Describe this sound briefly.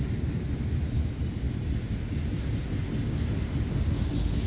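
Freight cars rolling past close by: a steady low rumble of steel wheels on rail.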